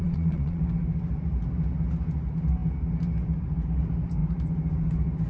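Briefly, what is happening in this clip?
NSW XPT diesel passenger train running with a steady low engine drone and rumble, with scattered faint clicks.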